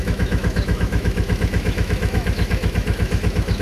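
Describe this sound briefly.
A small river tour boat's engine running steadily under way, with a low, even, rapid throb.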